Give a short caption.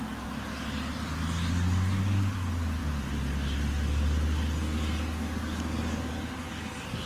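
John Deere C670i HillMaster combine harvester working a wheat field: a steady low engine drone with a rumbling mechanical haze.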